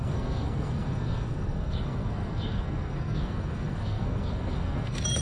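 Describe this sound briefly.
Wind buffeting a GoPro's microphone, over road rumble, while riding a bicycle.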